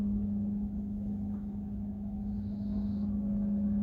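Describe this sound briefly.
Steady low hum with a faint room rumble beneath it.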